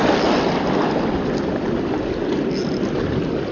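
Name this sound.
wind and surf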